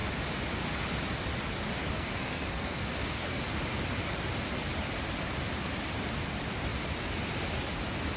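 Floodwater pouring from a dam spillway and churning downstream: a loud, steady, unbroken rush of water.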